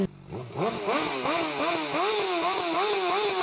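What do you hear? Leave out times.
A Honda CBR sportbike engine is revved through a Two Bros Black Series slip-on exhaust with quick, repeated throttle blips.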